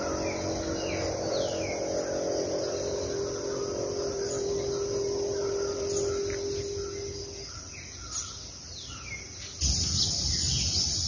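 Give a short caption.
Outdoor birdsong and insect ambience: a steady, high insect buzz with many quick chirps from birds.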